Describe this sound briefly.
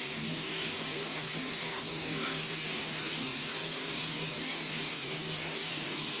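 A shower running: water spraying in a steady, even hiss that never changes.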